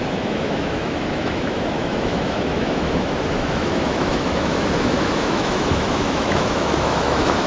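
Steady rush of moving water at the shoreline, with some wind on the microphone.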